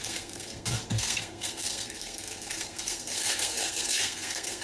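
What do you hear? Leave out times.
Foil card-pack wrappers crinkling and rustling in gloved hands, with scattered sharp clicks and taps as packs and a plastic card holder are handled on the table.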